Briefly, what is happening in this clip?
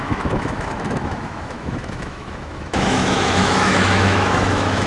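Road traffic passing on a busy city street, heard from a moving bicycle.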